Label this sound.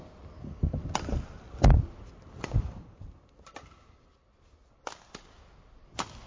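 badminton racket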